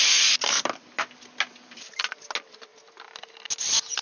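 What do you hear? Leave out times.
Milwaukee cordless drill running in three short bursts on a plywood box, its motor whining high over the noise of the bit or screw biting. Sharp clicks and knocks from handling fall between the bursts.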